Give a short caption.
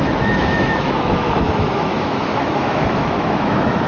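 Kaabo Wolf King GT dual-motor electric scooter riding at speed: steady wind and road noise with the hub motors' whine rising and falling as the speed changes.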